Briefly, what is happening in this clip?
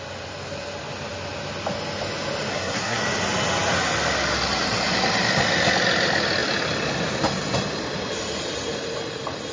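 Aizu Railway AT-700 diesel railcar approaching, running past close by and pulling away.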